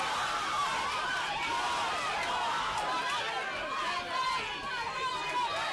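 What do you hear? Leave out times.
Boxing crowd shouting and cheering, many voices yelling at once.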